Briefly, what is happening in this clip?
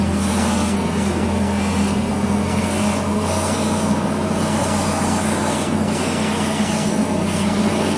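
Pushback tug's engine running steadily under load as it pushes a Boeing 777-300ER backwards, heard from inside the tug's cab: a constant hum over a rushing noise.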